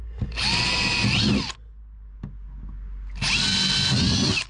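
Power drill with a 6 mm metal bit drilling screw holes for a bilge pump's brackets, in two bursts of about a second each, its whine dipping in pitch as the bit bites.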